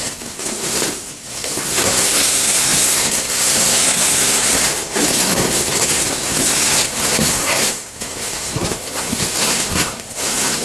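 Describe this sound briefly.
Fabric pet play tunnel rustling and crinkling on and off as a dachshund puppy and kittens scuffle in and around it.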